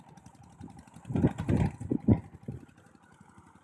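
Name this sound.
walking tractor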